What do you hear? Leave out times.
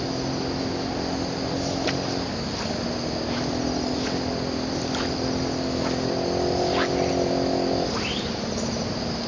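Insects buzzing in a steady high chorus, over a low engine hum that shifts pitch a few times, with scattered short falling chirps.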